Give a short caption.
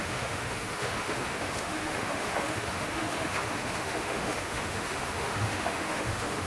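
Steady rain falling on a lake's surface, heavy enough that the drops raise bubbles: an even hiss of many drops hitting the water, with faint scattered individual drop ticks.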